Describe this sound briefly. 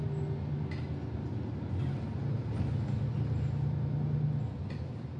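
Cabin sound of a MAN NL323F (A22) Euro 6 city bus under way.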